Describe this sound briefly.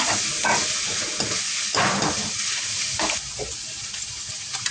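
Sliced shallots sizzling in hot oil in a hammered aluminium wok, stirred with a wooden spatula that clicks and knocks against the pan.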